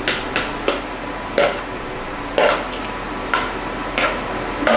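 A kitchen utensil knocking and scraping against cookware about ten times at an irregular pace, as the last of a batter mixture is emptied into a frying pan.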